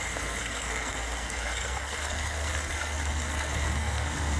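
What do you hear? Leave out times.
Small forest creek flowing over stones and branches, a steady rushing babble.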